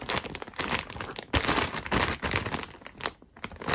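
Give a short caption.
Plastic bag of model-kit parts crinkling and tearing as it is handled and opened, with the cardboard box being handled.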